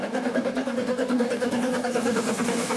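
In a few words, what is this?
steam train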